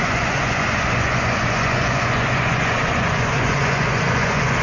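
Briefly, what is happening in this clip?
Engines of pickup trucks and SUVs running as they drive slowly through floodwater crossing the road, over a steady rush of water.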